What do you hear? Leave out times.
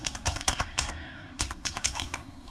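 Typing on a computer keyboard.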